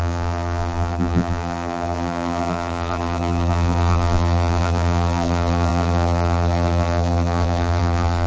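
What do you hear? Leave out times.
Two CN diesel locomotives running light, with no cars, passing close by.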